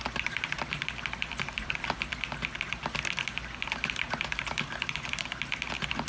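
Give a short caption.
Fast, continuous typing on a mechanical keyboard in a 3D-printed PLA case, fitted with lubed Tecsee Carrot switches and XMI keycaps.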